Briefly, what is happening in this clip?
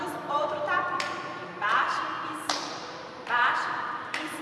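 A woman speaking, broken by three sharp taps.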